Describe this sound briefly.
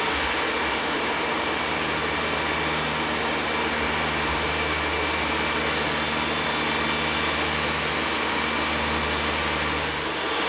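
Jet aircraft turbine engines running, a steady rushing noise with a high, even whine.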